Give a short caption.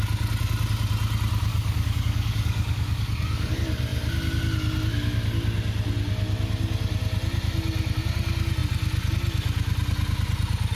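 2019 Triumph Bonneville Speedmaster's 1200 cc parallel-twin engine idling steadily through its chrome exhausts.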